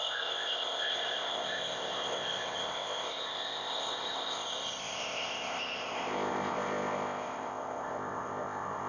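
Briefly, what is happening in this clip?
SunRail commuter train arriving.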